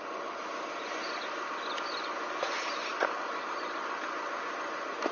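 Steady outdoor insect hum, with three faint sharp clicks in the second half.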